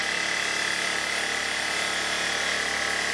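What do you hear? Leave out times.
Predator 1400 inverter generator's small four-stroke engine running steadily with no load and economy mode switched off.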